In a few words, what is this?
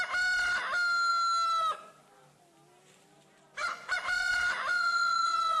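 rooster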